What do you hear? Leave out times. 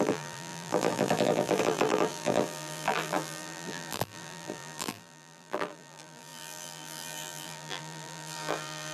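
Woodworking tools at work on wood: a power tool's motor hums steadily under many sharp knocks and taps.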